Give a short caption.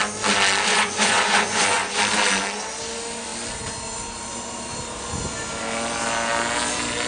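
Electric Align T-Rex 450 DFC RC helicopter in flight, its rotor blades and motor whining. For about the first two thirds the sound is choppy and pulsing.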